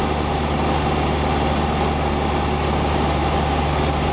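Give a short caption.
Cessna 172's piston engine and propeller running steadily, a constant low drone that does not change in pitch or level.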